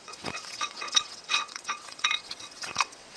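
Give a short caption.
Dog eating wet food from a metal dish: licking and chewing, with many short sharp clicks and smacks.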